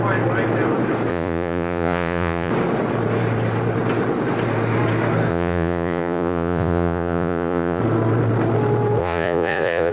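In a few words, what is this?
voices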